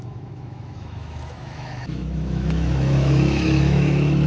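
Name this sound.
vehicle engine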